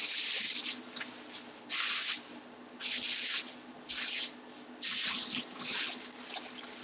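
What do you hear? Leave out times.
Clear plastic bubble wrap crinkling and rustling as hands unwrap a box, in several short bursts.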